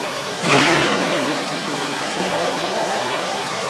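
Steady background hiss, with a brief louder rustling swell a little under a second in that fades away within about a second.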